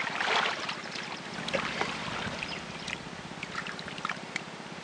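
Shallow muddy water splashing and trickling around a bamboo plunge-basket fish trap as a hand works against it. A burst of splashing in the first second, then scattered small splashes and clicks.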